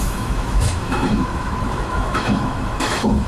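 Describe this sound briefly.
Diesel railcar running along the track, heard from inside near the cab.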